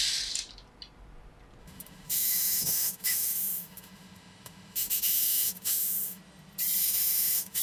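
ARROWMAX cordless electric screwdriver spinning an M3 tap to cut threads into the holes of a 3D-printed plastic shell. It runs in five short whirring bursts, each under a second, with pauses between.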